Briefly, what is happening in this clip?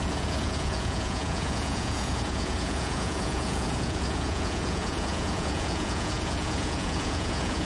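Diesel-electric freight locomotives rolling past at close range: a steady engine drone with the rumble and rattle of wheels and cars on the rails.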